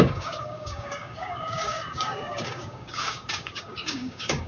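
Steel trowel knocking and scraping on a mortar hawk while cement plaster is worked onto a window frame, with a sharp knock near the start. A rooster crows in the background.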